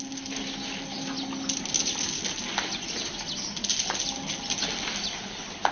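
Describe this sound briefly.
Dogs moving about and eating on a hard tiled floor, with dry dog treats tossed onto the tiles: scattered small clicks and taps over a steady hiss and an on-and-off low hum.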